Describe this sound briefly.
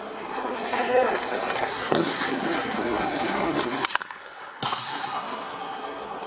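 Hockey skates scraping and carving on rink ice, with a few sharp knocks.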